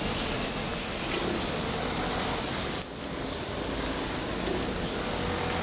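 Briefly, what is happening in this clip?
Wind blowing across the microphone: a steady rushing noise with a shifting low rumble.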